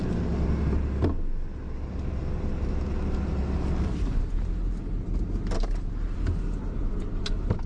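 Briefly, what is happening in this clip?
Truck engine running steadily.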